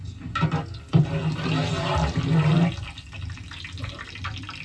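Water poured from a bowl into a plastic bucket of liquid, a steady splashing pour for about two seconds, then lighter sloshing.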